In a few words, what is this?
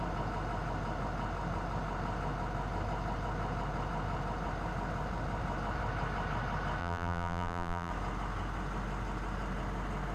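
diesel engine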